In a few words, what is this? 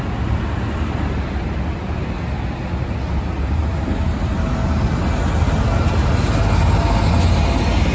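bus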